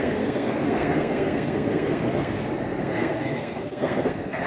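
Double-stack intermodal well cars rolling past on steel rails: a loud, steady rumble with wheel clatter and a few brief high wheel squeals. It begins to die away near the end as the last car goes by.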